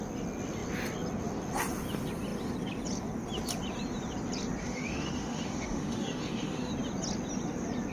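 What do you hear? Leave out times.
Marshland ambience: many small birds chirping and calling over a steady background noise.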